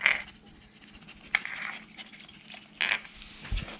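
Dog sniffing at objects on the floor: a few short, breathy sniffs, with light jingling of its collar tags.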